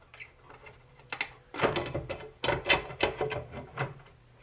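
Metal clinks, knocks and scrapes for about three seconds, starting just over a second in, as a wrench turns out the last bolt of a Honda WT30 pump's outer housing and the housing is worked loose.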